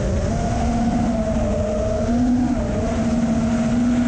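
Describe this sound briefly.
FPV quadcopter's brushless motors and propellers whining loudly as heard from its onboard camera, the pitch rising and falling with the throttle.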